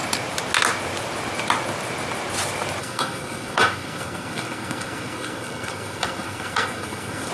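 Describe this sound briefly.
Scattered sharp clicks and taps of hands and small tools on a Lenovo Yoga 710 laptop's bottom case, irregular, with a few much louder knocks.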